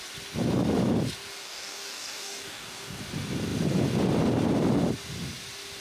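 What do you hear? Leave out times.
Steady rushing hiss of airflow and ventilation on a Boeing 737-800 flight deck on final approach, under a faint steady hum.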